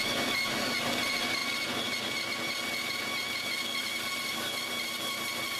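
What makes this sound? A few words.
bandsaw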